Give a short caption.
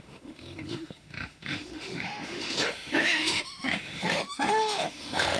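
Pen of pigs and piglets grunting and squealing.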